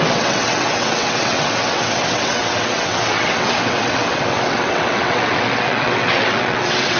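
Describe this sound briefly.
Steady din of a tractor assembly plant's shop floor: machinery hum and hiss.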